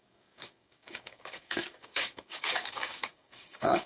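Plastic toy blaster being lifted out of its cardboard packaging: irregular clicks, knocks and rustling of plastic and cardboard.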